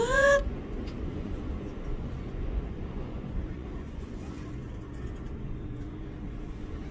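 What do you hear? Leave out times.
Low, steady rumble of wind on a phone microphone.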